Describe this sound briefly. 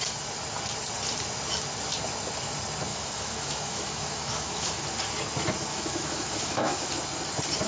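Steady hiss.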